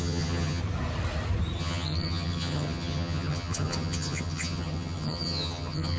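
Outdoor ambience with a steady low rumble. Small birds give a few short, high, falling chirps, about one and a half seconds in and twice near the end. A quick cluster of sharp clicks comes a little past the middle.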